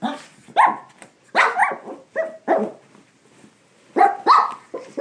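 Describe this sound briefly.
A Shih Tzu barking angrily at its bath towel.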